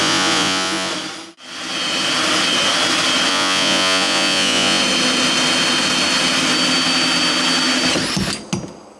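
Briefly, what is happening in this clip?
Cordless drill spinning a hole saw in reverse to cut a hole through a plastic water tank's wall. He runs it in reverse because the teeth bite too hard going forward.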